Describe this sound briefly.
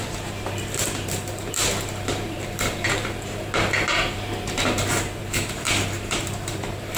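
Kitchen knife and metal slotted spatula scraping and clicking against a baking tray while cutting through a pizza, in irregular clicks and scrapes.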